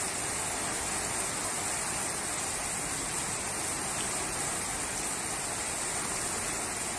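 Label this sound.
rain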